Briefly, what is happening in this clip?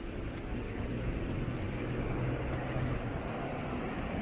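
Road traffic on a city street: cars passing.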